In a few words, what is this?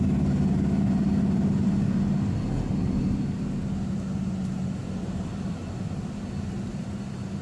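vehicle engine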